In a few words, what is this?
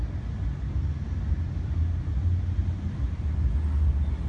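traffic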